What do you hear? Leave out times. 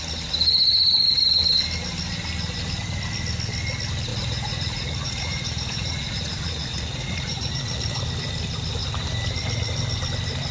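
Night insects such as crickets chirping in a steady, even pulse, with three louder shrill calls cutting in over them.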